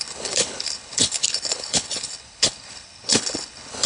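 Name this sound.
bamboo shoot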